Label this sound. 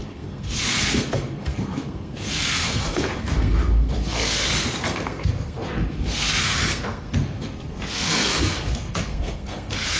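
broom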